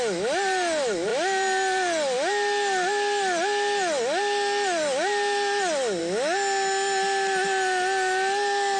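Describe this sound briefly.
Engine of a custom bush hog rig working through brush.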